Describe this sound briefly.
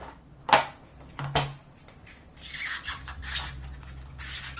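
Hands unpacking a hockey card box: irregular rustles, scrapes and light knocks of cardboard and plastic packaging as the box and its inner black tray are opened and handled.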